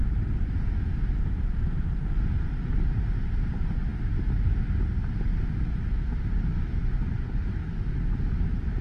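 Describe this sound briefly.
Seljalandsfoss waterfall plunging into its pool close by: a steady, heavy rush of falling water, loudest in the low end, with wind buffeting the microphone.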